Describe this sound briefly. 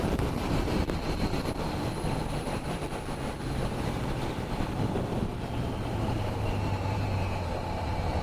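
Triumph Trident 660 three-cylinder engine running under way, with wind rushing over the helmet microphone.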